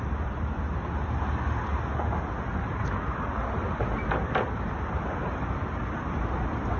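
Steady road traffic on the bridge roadway below: a continuous wash of passing cars and trucks, with a brief high chirp about four and a half seconds in.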